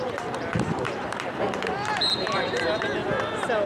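Spectators talking on the sideline of an outdoor youth soccer match, the words too far off to make out, with scattered sharp clicks and knocks. A thin high tone starts about halfway through and holds.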